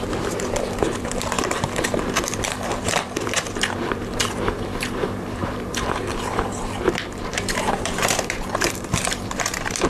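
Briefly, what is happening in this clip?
Close-up biting and chewing of a frost-covered frozen block, a run of crisp crunches and crackles as the frost and ice break between the teeth, with a few louder crunching bouts. A faint steady low hum sits underneath.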